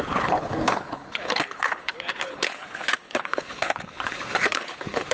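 Skateboard on concrete: about a second and a half of rolling noise, then a run of irregular sharp clacks and knocks as the board's deck and wheels hit the ground.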